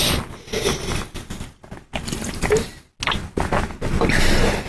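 A person drinking from a can close to the microphone: quiet sips and swallows with a few small mouth clicks, cutting in and out.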